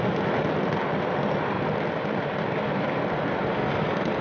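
Stock of fireworks in a burning fireworks market going off in a chain reaction: a loud, steady rumble packed with rapid crackling pops.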